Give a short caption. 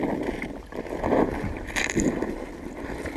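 Water sloshing and splashing around an action camera at the waterline of an inflatable stand-up paddleboard.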